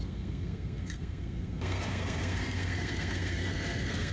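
Jeep engine running steadily at low revs, a low hum. About one and a half seconds in, a steady hiss joins it.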